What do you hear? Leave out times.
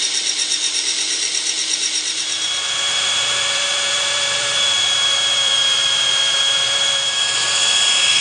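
Electric drill turning a homemade line-boring bar, taking a light first pass through the steel loader-arm pivot bore; the cutter bites only part of the bore because the bore is out of line.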